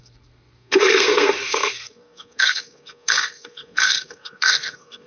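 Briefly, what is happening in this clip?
A plastic scoop digs into a tub of urea granules and pours them into a bucket of acid solution, over and over, to neutralize the nitric acid: a string of gritty scrapes and pours, some longer.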